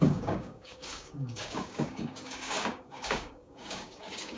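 Clear plastic packaging bag crinkling and rustling in irregular bursts as it is pulled off a mixer grinder jar.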